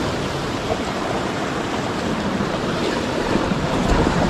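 Sea surf breaking and washing around shoreline rocks, a steady rush of water. Near the end, wind rumbles on the microphone.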